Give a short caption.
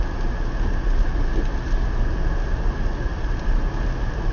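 Car cabin noise while driving at road speed, as picked up by a dashcam: a steady low rumble of tyres and engine, with a faint steady high tone.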